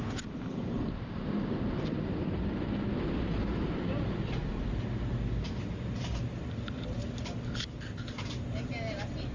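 Street noise: a steady rumble of vehicle traffic with background voices and a few scattered clicks.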